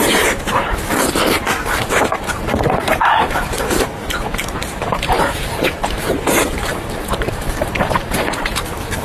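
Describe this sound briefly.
Close-miked eating of a braised sheep's head: wet chewing and lip smacking, with meat and bone being pulled apart by gloved hands, an irregular run of short clicks and squelches.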